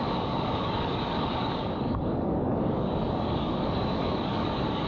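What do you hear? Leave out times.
Whitewater rapids rushing around a kayak, picked up by a camera mounted just above the water: a loud, steady rushing noise heavy in the low end.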